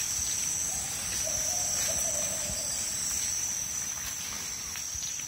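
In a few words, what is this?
insects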